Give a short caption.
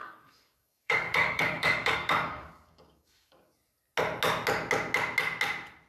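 Steel wood-carving chisel driven with a mallet into a wooden flower carving.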